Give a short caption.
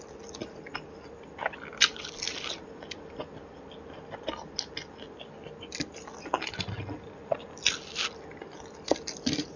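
Close-miked chewing of a mouthful of rice and curry eaten by hand: irregular wet smacks, clicks and crunches.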